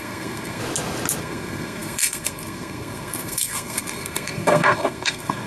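Scattered sharp clicks and snips of small scissors and a roll of shiny tape being handled as a piece of tape is cut. About seven short clicks, the loudest a little over two seconds and about three seconds in.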